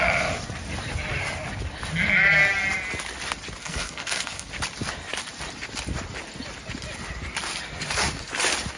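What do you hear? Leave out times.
Zwartbles sheep bleating, about six short quavering calls.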